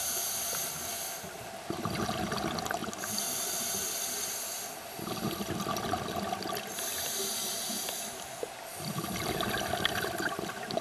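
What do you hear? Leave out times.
A scuba diver breathing through an open-circuit regulator underwater: a hissing inhalation through the demand valve.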